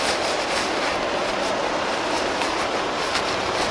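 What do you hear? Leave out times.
Nylon rain poncho rustling and crinkling as it is stuffed by hand into its stuff sack: a continuous rustle with faint sharper crackles.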